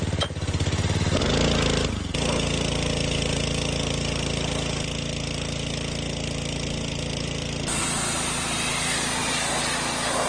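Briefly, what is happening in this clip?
A small motor running steadily with a hiss.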